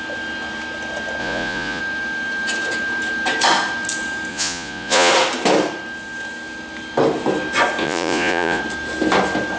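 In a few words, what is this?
hammer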